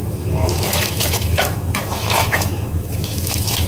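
Boiled cauliflower florets being mashed by hand, with soft squishing and a scatter of brief crunches as the florets break apart.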